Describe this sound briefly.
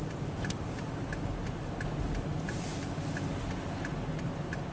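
Steady low road and engine rumble inside a car driving slowly on a snow-covered highway.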